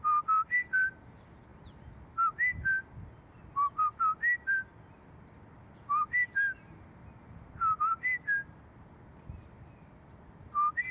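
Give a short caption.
A person whistling to birds perched on overhead wires, inviting them to answer.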